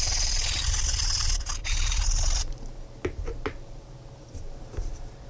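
A metal hand file rasping across a 3D-printed PLA plastic part for about three seconds, then stopping suddenly. A few light clicks follow.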